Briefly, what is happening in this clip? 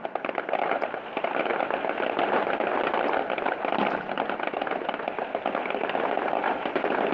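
Fireworks display.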